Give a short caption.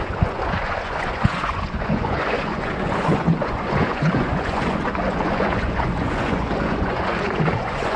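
Water rushing and splashing along the bow of a racing kayak under way.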